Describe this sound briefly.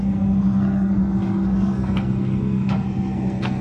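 An engine running steadily.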